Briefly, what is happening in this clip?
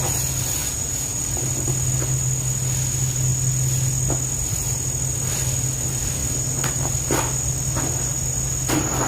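An insect trilling steadily at a high pitch, over a faint low hum, with a dozen or so short light knocks and clicks scattered through it.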